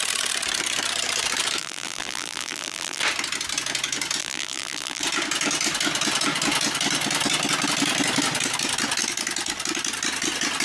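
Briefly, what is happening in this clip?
Generac home-standby V-twin engine, converted to run on gasoline through added carburetors, running through two short straight exhaust pipes with a rapid, even firing beat. Its sound changes level a couple of times.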